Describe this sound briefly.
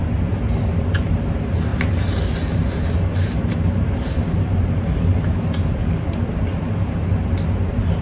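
Crab legs being broken apart and eaten by hand: scattered small clicks and cracks of shell.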